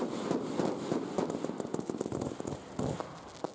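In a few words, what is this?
fireworks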